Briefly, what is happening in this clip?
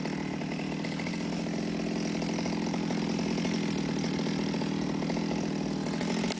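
Two-stroke chainsaw cutting into a pollarded willow.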